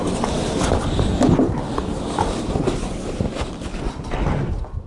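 Soft rustling, scuffing and light knocks as a person handles a sneaker, pulls it on and moves about. It cuts off to silence about five seconds in.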